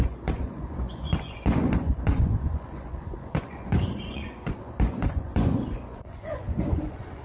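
Boxing gloves striking hand-held training pads: a quick, uneven run of sharp smacks, about fourteen, some in close pairs.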